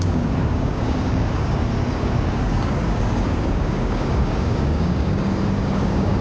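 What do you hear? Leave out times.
Steady rumble of inline skate wheels rolling over sidewalk pavement, mixed with the running engines and tyres of passing road traffic.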